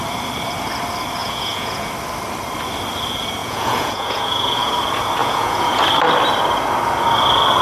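Insects chirping steadily in a faint, pulsing high chirr. About six seconds in comes a single sharp wooden knock as an old wooden plank door is pushed open.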